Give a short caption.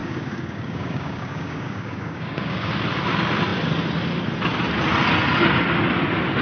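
Road traffic going by on a busy road, with wind on the microphone.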